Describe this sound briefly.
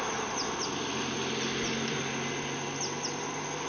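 Steady high-pitched insect drone.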